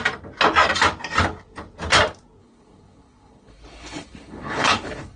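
Tools clattering in the top tray of an Oxford metal tool chest as something is put back, then a drawer of the chest sliding open, swelling to a knock near the end.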